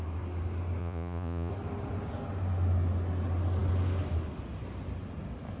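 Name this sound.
garbage truck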